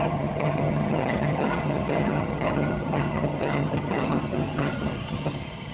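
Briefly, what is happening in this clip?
Brill-built Chicago Surface Lines streetcar rolling past at close range, its wheels clacking over the rail joints.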